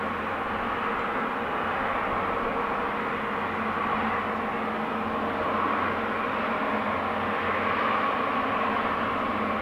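Boeing 777 freighter's twin GE90 turbofan engines running steadily, a constant hum with a whine on top, as the jet taxis slowly onto the runway.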